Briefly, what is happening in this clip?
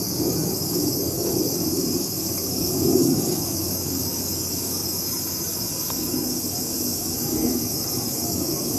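Steady high-pitched insect chorus outdoors.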